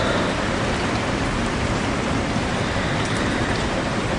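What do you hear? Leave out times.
Soft, slow breathing of a person asleep.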